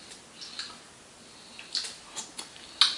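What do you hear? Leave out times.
Close-miked eating sounds from a birria taco.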